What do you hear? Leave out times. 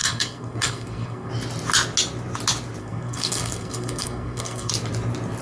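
Plastic packaging of a diamond painting kit being handled.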